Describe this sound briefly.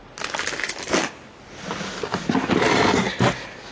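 Packaging and cardboard being handled.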